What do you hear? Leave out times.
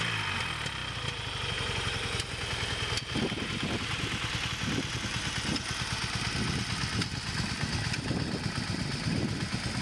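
1983 Yamaha XS650's 650 cc parallel-twin engine idling, blipped lightly a few times so its pitch rises and falls.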